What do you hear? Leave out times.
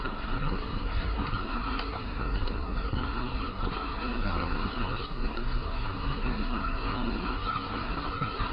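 Stels ATV 300 quad's engine running steadily while riding along a rough dirt road, with a couple of sharp knocks from bumps along the way.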